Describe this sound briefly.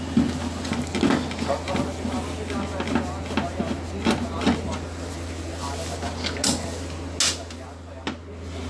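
A screwdriver backing out the screws that hold an LCD TV's power supply board to its sheet-metal back panel: scattered sharp metallic clicks and taps.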